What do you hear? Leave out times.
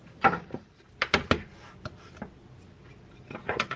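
A few sharp knocks and clatter on a kitchen counter.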